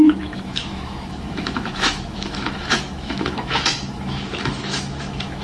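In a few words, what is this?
humming and chewing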